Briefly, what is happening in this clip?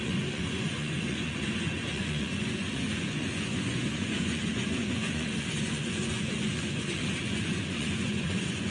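Norfolk Southern freight train's covered hoppers and tank cars rolling past, a steady low rumble of steel wheels on the rails.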